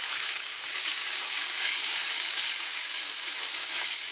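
Lamb liver frying in very hot olive oil in a frying pan: a loud, steady sizzle, the liver freshly added to the well-heated oil.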